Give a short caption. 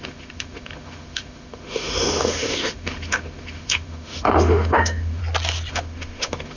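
Close-miked chewing and crunching of food.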